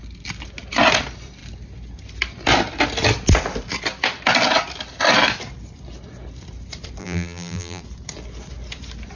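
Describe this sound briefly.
Hand tools chipping and scraping pieces of a broken PVC toilet flange and crumbled mortar out of the floor drain opening.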